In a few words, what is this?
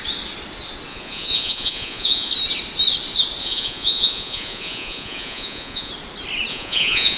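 birds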